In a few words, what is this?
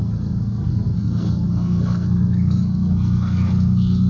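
engine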